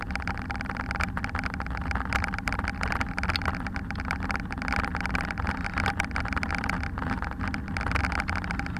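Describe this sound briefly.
Steady wind rush on an action camera's microphone, mixed with the rumble of a bicycle rolling over brick paving.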